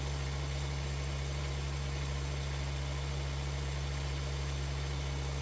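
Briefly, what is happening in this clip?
Mini excavator engine idling steadily, with its newly fitted 100-amp one-wire alternator belt-driven on the front, during a test run of the new charging setup.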